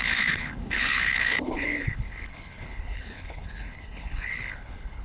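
A bird giving two harsh, drawn-out calls back to back near the start, then fainter calls of the same kind.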